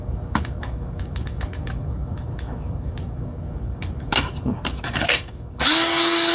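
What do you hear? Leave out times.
A few sharp plastic clicks of handling.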